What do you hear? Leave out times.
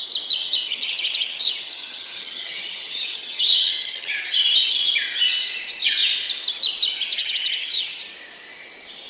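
Several songbirds singing at once.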